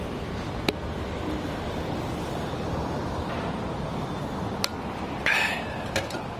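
Steady outdoor street background noise, with a few sharp clicks and a brief rasping sound a little past halfway.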